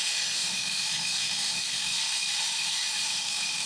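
Bicycle freehub ratcheting steadily as a rear wheel spins freely, a rapid run of clicks.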